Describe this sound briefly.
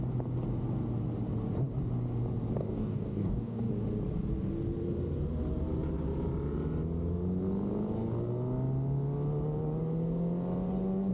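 Kawasaki ZX-6R inline-four engine heard from the bike while riding: a steady cruising note that dips briefly.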